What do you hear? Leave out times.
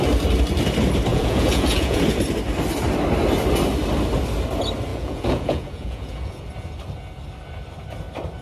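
Level crossing alarm ringing as an electric train approaches and passes close by, its wheels clattering over the rail joints.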